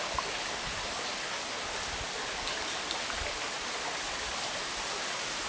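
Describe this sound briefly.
Steady rushing of flowing creek water, with a few faint low thumps.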